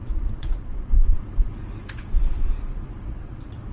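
A few scattered clicks of a computer keyboard and mouse, with dull low knocks in between, the loudest about a second in.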